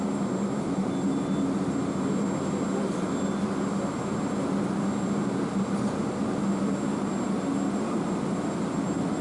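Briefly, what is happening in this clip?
Moscow Metro train running between stations, heard from inside the car: a steady rumble of wheels and motors.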